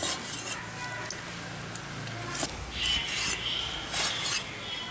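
A cleaver slicing raw lamb into small pieces on a chopping board: soft rasping cuts, with a few sharp knocks of the blade against the board.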